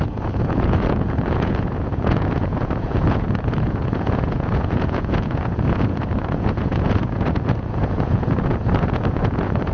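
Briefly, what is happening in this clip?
Passenger train running at speed, heard from the coach doorway: steady rumble of wheels on rails and rushing air, with rail-joint clicks.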